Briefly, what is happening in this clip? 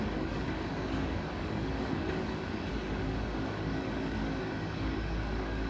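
Freight train hopper cars rolling past on steel rails, with a steady clatter of wheels over the rail joints.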